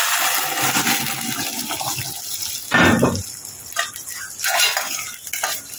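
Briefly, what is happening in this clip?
Boiled raw mango slices and their water hissing in hot ghee and spices in a stainless steel pan.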